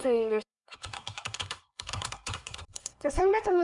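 Computer keyboard typing: rapid clicks at about eight a second for roughly two seconds, with a short break in the middle, between stretches of a woman's speech.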